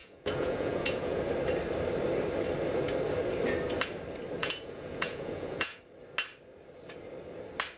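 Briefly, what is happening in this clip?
Hand hammer blows on hot steel on a steel anvil.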